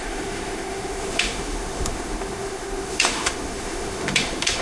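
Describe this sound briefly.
Scattered small clicks and taps from hands working on a GM truck instrument cluster as its gauge needles are reset.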